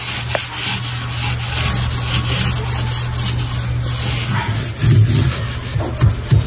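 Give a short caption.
Mini paint roller being rolled back and forth along a cabinet's face frame, a soft steady rubbing.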